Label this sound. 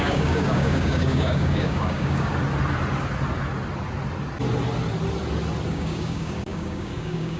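traffic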